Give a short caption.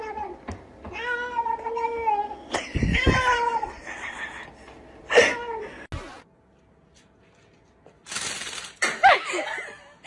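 Domestic cat yowling.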